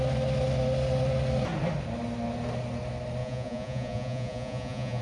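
Ferrari Formula 1 car's engine idling with a steady note. It dips briefly about one and a half seconds in, then runs on a little quieter.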